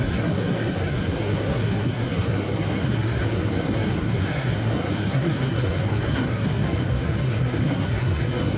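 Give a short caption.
Mixed freight train's wagons rolling past, a steady heavy rumble of steel wheels on the rails with clicking over the rail joints and a few thin high wheel squeals.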